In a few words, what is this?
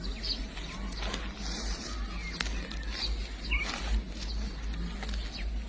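bird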